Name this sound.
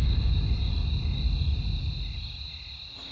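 soundtrack drone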